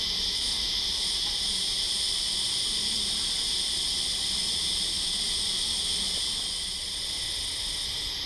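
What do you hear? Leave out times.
Steady, high-pitched chorus of insects that does not let up, with a couple of soft knocks as wooden hive frames are handled.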